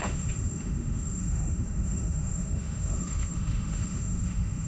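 An insect trilling at a steady high pitch in phrases of about a second with short breaks, over a low rumble. A single click comes shortly after the start.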